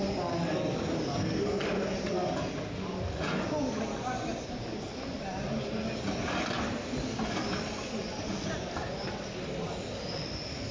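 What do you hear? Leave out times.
Electric RC trucks racing, their motors giving a high whine that rises and falls, with a few sharp knocks along the way and voices in the background.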